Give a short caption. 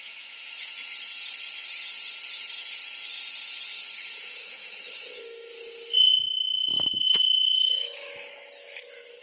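CNC drilling machine drilling a metal tube profile under coolant spray: a steady high whine over a hiss.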